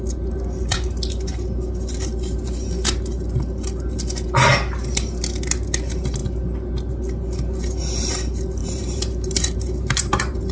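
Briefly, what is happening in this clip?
Small dry crackles and clicks of a crunchy treat bar being crumbled by hand over pet food bowls.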